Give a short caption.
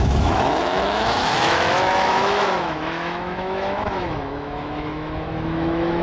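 Cadillac CTS-V's supercharged V8 idling in the staging lane with a steady low rumble.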